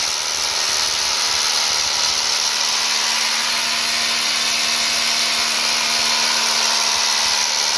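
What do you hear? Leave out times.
Makita DHR182 18V brushless rotary hammer drilling into a concrete block with its dust-extraction attachment fitted.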